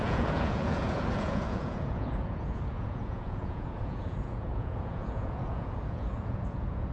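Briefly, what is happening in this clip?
Outdoor street ambience on an action camera: steady wind rumble on the microphone with traffic noise.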